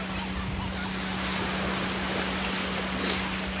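Surf washing on the shore with wind rumbling on the microphone, over a constant low hum.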